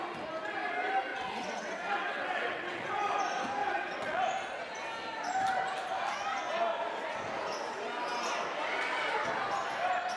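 Basketball dribbled and bouncing on a hardwood gym floor under the steady talk and calls of spectators and players, echoing in a large gymnasium.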